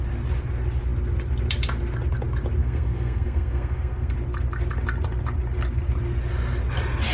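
A few faint clicks over a steady low hum, then about seven seconds in a sink tap is turned on and water runs steadily, the loudest sound.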